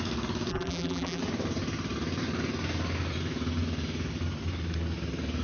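Boat engine idling steadily, a low even drone with no change in speed.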